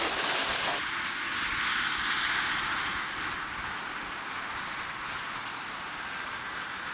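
Heavy farm machinery running steadily: a continuous engine-and-machine noise that changes abruptly in character about half a second in.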